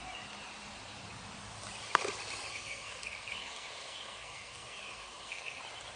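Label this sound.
blowing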